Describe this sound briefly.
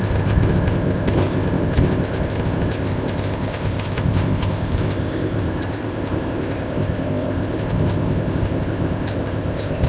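Fiat Ducato-based motorhome driving at town speed, heard inside the cab: a steady low rumble of engine and road noise with some light rattling.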